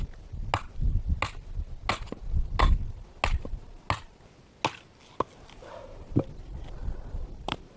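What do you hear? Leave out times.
Hatchet splitting firewood on a wooden chopping block.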